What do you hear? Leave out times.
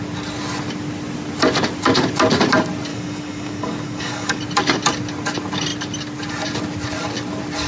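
Bark being scraped and peeled off a log by hand: irregular clicks and scrapes.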